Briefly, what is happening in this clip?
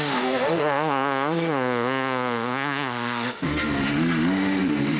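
Enduro dirt bike engines revving hard through deep sand, their pitch swinging rapidly up and down as the throttle is worked, one bike after another.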